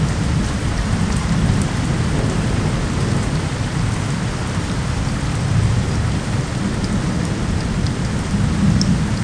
Rue de la Capitale, Marseille, France - Marseille - Quartier du Roucas Blanc - 1 heure d'orage en résumé en quelques minutes.
Marseille - Quartier du Roucas Blanc
Cette nuit, la Bonne Mère s'illumine au rythme des éclairs.
1 heure d'orage en résumé en quelques minutes.
Zoom F3 + Neuman KM184